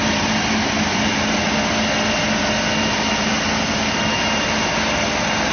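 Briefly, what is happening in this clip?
Magnum Titanium truck-mounted road sweeper working: a steady, loud machine noise with faint high whining tones, as it sprays water and turns its gutter brushes on wet tarmac.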